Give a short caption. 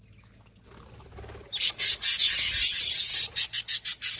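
Budgerigars in an aviary chattering and squawking.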